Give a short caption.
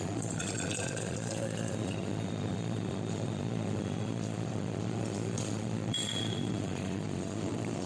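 Glassware clinking now and then as a glass Nessler cylinder is handled.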